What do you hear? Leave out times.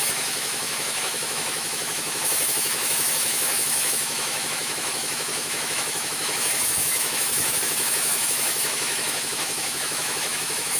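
Sawmill band saw running steadily.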